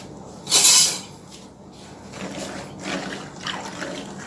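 Metal spoon stirring soaked black beans in a bowl of water, with irregular sloshing strokes through the second half. A brief loud burst of noise about half a second in.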